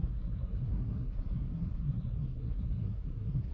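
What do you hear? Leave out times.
Steady low rumble of a car driving along a road, engine and tyre noise running evenly throughout.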